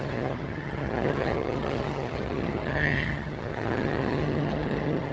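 Wind buffeting the microphone over ocean surf washing against the rocks: a steady rumbling noise.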